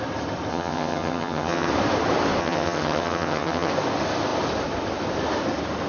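Sailing yacht moving through the broken water of a tidal race: a steady rush of water and wind, a little louder from about one and a half seconds in.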